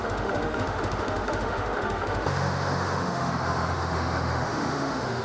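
Farm tractor engine running with a fast, even beat. About two and a half seconds in the sound changes abruptly to a steadier, deeper hum as the tractor drives off.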